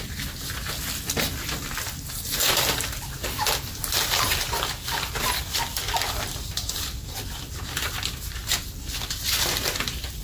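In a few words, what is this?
puppy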